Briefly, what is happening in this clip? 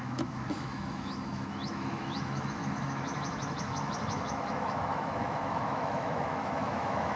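Steady low rumble of a vehicle engine.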